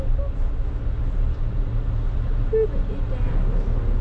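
Steady low rumble of a vehicle's engine and running gear heard from inside the cabin as it creeps forward slowly, with a couple of brief faint voice sounds.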